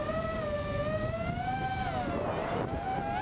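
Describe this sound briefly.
ImmersionRC Vortex Pro FPV racing quadcopter's brushless motors and propellers whining as it flies, heard from the onboard camera.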